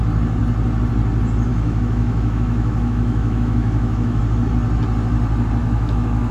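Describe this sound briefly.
A steady low mechanical hum with a constant pitched drone, like a motor or engine running without change.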